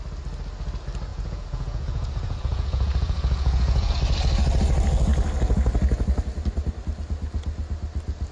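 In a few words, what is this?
motorcycle engine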